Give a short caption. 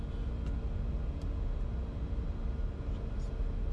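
Cockpit noise of a Bombardier Challenger 605 in its initial climb after take-off: a loud, steady rumble of its two GE CF34 turbofans and the airflow over the nose.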